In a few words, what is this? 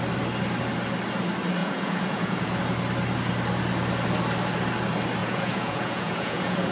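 machine hum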